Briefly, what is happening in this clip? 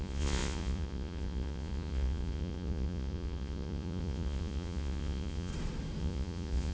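Cummins ISL diesel engine of a 2004 Gillig Advantage T29 transit bus running, with a faint steady high whine over the engine drone and scattered rattles and clunks from the bus body.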